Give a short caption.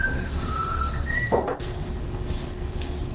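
Whistling.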